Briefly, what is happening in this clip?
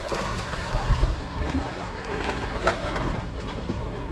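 Wind noise on the microphone over water washing against rocks, with a few sharp clicks scattered through.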